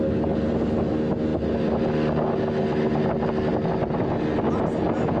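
Warrior motorboat's engine running steadily at speed, its even drone over a rush of water and wind.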